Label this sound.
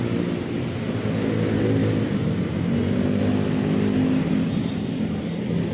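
vehicle engine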